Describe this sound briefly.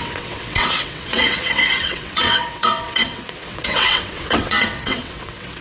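Metal spoon scraping and clinking against a stainless steel pot while stirring chopped onions frying in oil over low heat, with a sizzle underneath.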